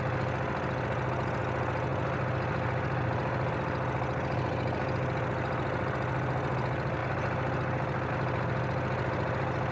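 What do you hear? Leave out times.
A boat's engine running steadily under way, with the rush of water along the hull.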